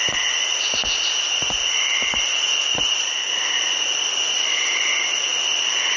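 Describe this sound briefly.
Night insect chorus.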